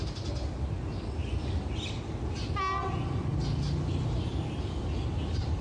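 A diesel locomotive's horn gives one short blast about two and a half seconds in as the train approaches, over a steady low rumble.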